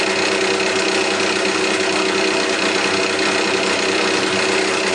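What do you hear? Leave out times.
An old wood lathe running at a steady speed with a constant mechanical hum and rattle, while a skew chisel is worked along a spinning ash spindle.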